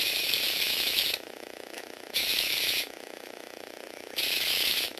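Lego Technic mini robot's motor and plastic gear train running in three bursts, a longer one of about a second and a half at the start, then two shorter runs of under a second each, with a rattling, ratchet-like clatter.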